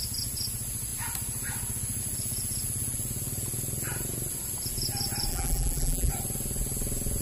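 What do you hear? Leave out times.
Open-air field ambience.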